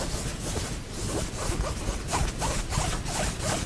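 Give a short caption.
Close-miked ASMR back-scratching sounds: a run of quick, short scratching strokes.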